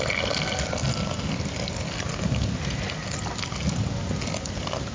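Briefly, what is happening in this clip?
Water trickling from a small cup into a plastic bowl of flour, over a steady low background rumble, with scattered small clicks.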